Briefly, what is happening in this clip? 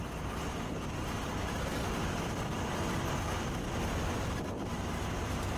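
Steady rush of tap water running into the sink and down the drain.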